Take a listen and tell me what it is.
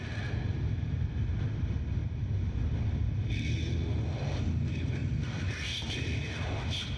Sound effects > Human sounds and actions
shit faced - True Pain
Here is a voice sound I made using my deepest tone in my voice with a few effects, I hope you like it?
Badass, Creepy, Scary, Voiceover